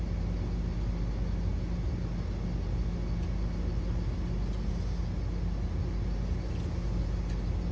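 A steady, loud, low mechanical drone of running machinery, engine-like, holding an even pitch throughout, with a few faint clicks.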